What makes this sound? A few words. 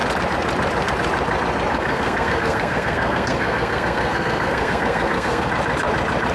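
boat engine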